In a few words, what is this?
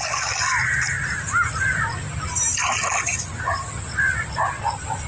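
goat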